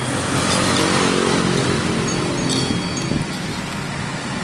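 A road vehicle's engine passing close by, swelling to a peak about one and a half seconds in and then fading away.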